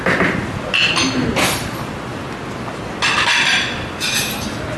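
Scattered light clinks and knocks of dishware, several separate strikes with a brief ringing tone to some of them, over a low room murmur.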